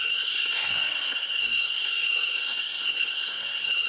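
Steady high-pitched drone of insects, with light footsteps on a stony path and one thump just under a second in.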